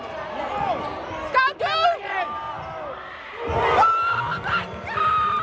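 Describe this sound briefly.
Basketball game play on a hardwood gym floor: sneakers squeaking sharply several times and a ball bouncing, over steady crowd voices.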